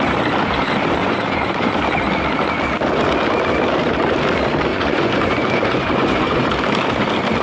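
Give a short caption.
Plastic wheels of a kids' ride-on toy tractor and its trailer rolling over gravel: a continuous loud crunching and crackling of loose stones.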